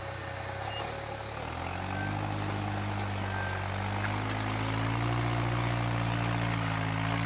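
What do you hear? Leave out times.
Engine of a custom-built 4x4 trial buggy labouring as it crawls over rocks, its revs rising and falling in repeated bursts between lower running.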